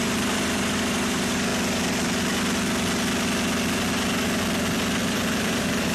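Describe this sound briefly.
21 hp Dixie mud motor (air-cooled surface-drive boat engine) running steadily under way.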